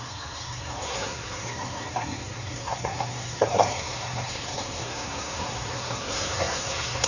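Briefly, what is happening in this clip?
Diced potatoes frying in hot oil in a kadai: a steady sizzle.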